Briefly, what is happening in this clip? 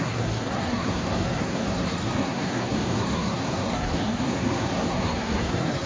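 Steady rush of water from the main falls at Bushkill Falls, white water cascading over rock ledges.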